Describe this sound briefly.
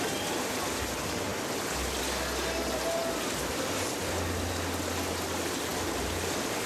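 Hot tub jets churning the water, a steady rush of bubbling water.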